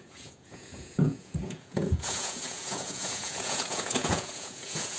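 Groceries being handled on a table: a plastic sauce bottle set down with a sharp knock about a second in, a couple of lighter knocks, then steady rustling and crinkling of plastic grocery bags.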